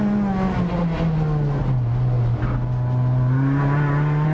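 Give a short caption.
Honda Civic EG race car's four-cylinder engine under hard acceleration, heard from inside the stripped cabin.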